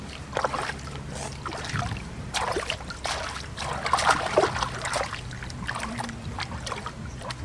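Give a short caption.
Hands splashing and swishing in shallow river water while washing squid.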